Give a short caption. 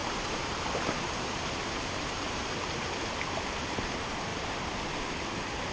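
Shallow, rocky creek water rushing over riffles and stones: a steady, even rushing, with a few faint ticks.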